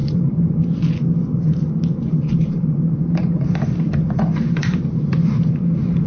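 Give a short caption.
Small clicks and taps of a screwdriver, a bit case and a drone frame being handled on a table, scattered irregularly, over a steady low hum.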